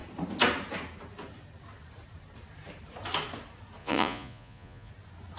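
Folding handle of a Worx Nitro 40V cordless self-propelled lawn mower being raised: several plastic-and-metal knocks and clicks, the loudest about half a second in, with a last click near the end as the handle lock catches.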